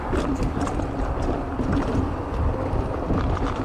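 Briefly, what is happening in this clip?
Mountain bike rolling down a rocky dirt trail: tyres crunching over loose stones, with frequent rattles and clicks from the bike over the rough ground and a steady wind rumble on the microphone.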